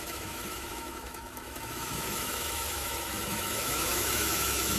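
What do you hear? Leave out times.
Homemade automatic bicycle gear shifter spinning fast: its shaft, roller bearings and spring assembly whirring and rattling with a steady whine and a few sharp clicks.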